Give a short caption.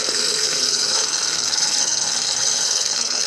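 Miniature model diesel engine driving a small centrifugal water pump, running steadily with a fast mechanical chatter while the pump moves water.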